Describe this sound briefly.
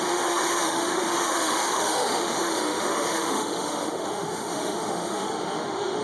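Winged 410 sprint cars racing past on a dirt oval, their 410-cubic-inch V8 engines loud and continuous.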